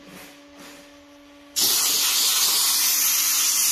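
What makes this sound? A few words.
air hiss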